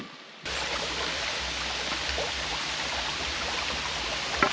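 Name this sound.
creek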